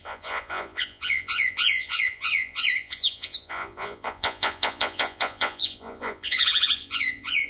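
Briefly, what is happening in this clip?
Male Javan myna singing: a rapid, varied run of clicks, harsh squawks and whistled notes. It opens with a falling whistle.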